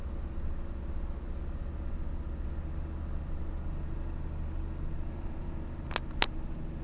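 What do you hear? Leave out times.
Truck engine running steadily while driving, a low drone heard from inside the cab, with road rumble.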